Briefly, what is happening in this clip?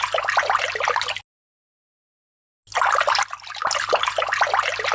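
Liquid poured in a thin stream into a small plastic tube, splashing and fizzing as it fills and foams.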